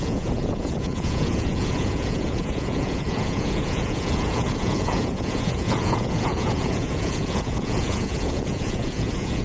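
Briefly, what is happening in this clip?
Steady rush of wind buffeting the microphone over the running noise of a moving passenger train, filmed from the side of a coach.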